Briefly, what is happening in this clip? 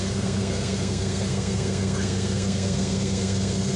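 Rice combine harvester's engine running steadily, a constant low hum that holds one pitch throughout.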